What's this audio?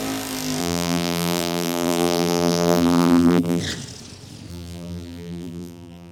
Soundscapes > Other
Wildcards Drag Race 2025
Wildcards Drag Race, which took place on August 17, 2025, in Estonia, on the grounds of the former military airfield in Klitsi. I carried out several tests with different microphones and various setups. This particular clip was made using one specific configuration.
2025, Drag, Race